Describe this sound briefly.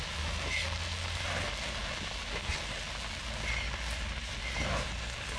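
Shrimp sizzling in a steel pan over an open wood fire, with many small crackles and pops throughout as they are stirred with a wooden spatula.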